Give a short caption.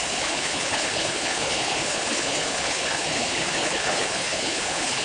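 Water pouring over a small stone weir and splashing into the pool below: a steady rushing of falling water that does not change.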